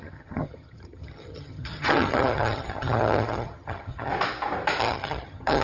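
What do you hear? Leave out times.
A plastic jug on a rope is dragged and knocked about on a hardwood floor by a dog.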